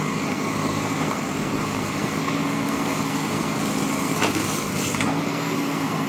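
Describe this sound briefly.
JCB backhoe loader's diesel engine running steadily while the backhoe arm digs, its pitch stepping slightly up and down a few times. A few faint clicks come through over the engine.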